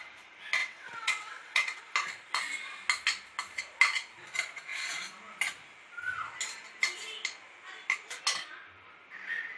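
Metal spoon stirring and scraping ground coconut and jaggery paste in a steel kadai: irregular clicks and scrapes of metal on metal, a few a second, over a light sizzle of the paste frying in oil.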